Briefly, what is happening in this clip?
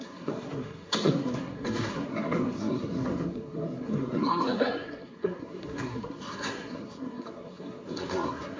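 A table and chairs being shifted and set down on a wooden stage: scattered knocks and thuds, with indistinct voices in a large hall.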